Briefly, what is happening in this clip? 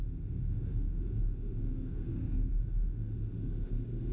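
Car engine heard from inside the cabin during a slalom run, its pitch rising and falling repeatedly as the car accelerates and slows between gates. A few sharp knocks are scattered through it.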